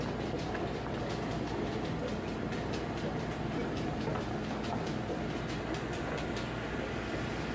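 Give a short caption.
Watermelon juice boiling hard in a pan, thick and bubbly: a steady bubbling hiss with scattered small pops and clicks, and a few louder ticks as a spatula stirs it.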